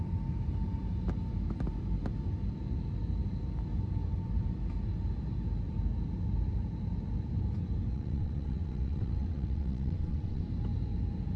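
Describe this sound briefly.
Steady cabin noise of an Airbus A320neo, its Pratt & Whitney geared turbofans and the airflow making a deep, even rumble with a faint whine that drifts slowly lower in pitch.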